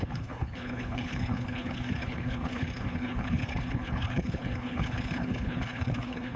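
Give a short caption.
MendelMax 3D printer's stepper motors running as it prints, a steady hum and whir.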